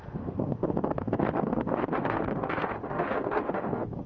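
Wind buffeting a camera microphone outdoors: loud, gusting noise that rises and falls unevenly.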